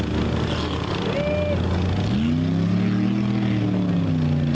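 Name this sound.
truck engine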